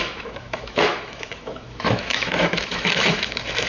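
Cardboard advent calendar door being pushed open with two sharp snaps, then a small plastic bag crinkling and rustling as it is pulled out of the compartment.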